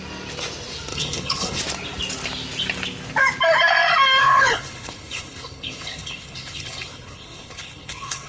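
A rooster crows once, about a second and a half long, the call dropping in pitch at its end. Faint scattered clicks sound around it.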